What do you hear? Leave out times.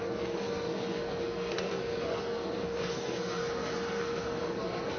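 Electric train standing at a station platform, giving a steady hum with one constant tone, along with general station noise.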